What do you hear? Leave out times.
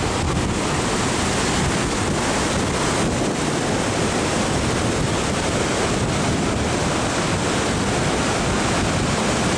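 Big ocean surf breaking and washing over a rocky shore, a steady loud rush of white water, with wind buffeting the microphone.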